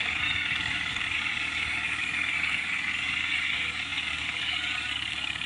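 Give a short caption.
Al-Ghazi tractor's diesel engine running steadily while it drags a rear blade across loose sand, growing quieter as the tractor moves away.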